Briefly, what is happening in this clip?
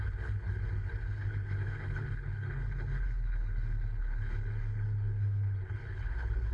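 Evinrude E-TEC two-stroke outboard running under way at speed, with the rush of water from the hull and wake.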